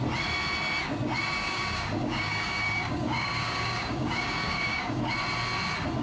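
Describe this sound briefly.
Brother GT-361 direct-to-garment printer printing a shirt: the print-head carriage shuttles back and forth in a steady, even rhythm, each pass carrying a high motor whine.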